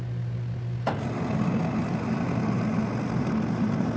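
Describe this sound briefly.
Metal lathe running with a steady hum.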